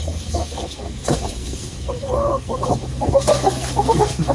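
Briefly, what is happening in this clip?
Chickens clucking.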